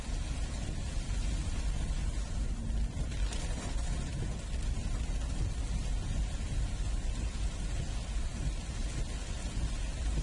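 Steady deep rumble of wind buffeting the microphone on the move, with an even hiss of rain.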